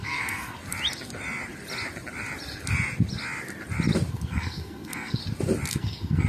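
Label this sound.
bird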